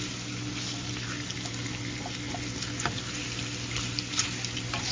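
Chunks of red-cap boletus mushroom frying in a stainless steel pan, with a faint sizzle while a wooden spatula stirs them, scraping and clicking against the pan now and then. A steady low hum runs underneath.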